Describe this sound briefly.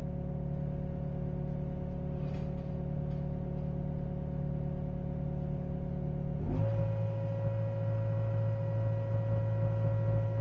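Wheeled excavator's diesel engine running steadily.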